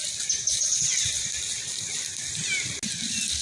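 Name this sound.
ambience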